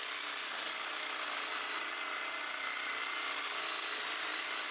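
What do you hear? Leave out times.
Reciprocating saw with a 6-inch metal-cutting blade cutting into a foundation bolt at the concrete.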